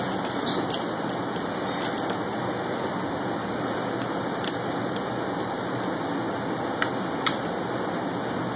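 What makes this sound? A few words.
dog tags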